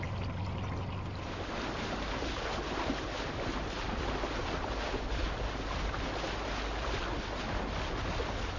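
Water splashing and lapping against the side of a small boat close to the microphone, with wind on the microphone and a low steady hum underneath; the splashing gets fuller about a second in.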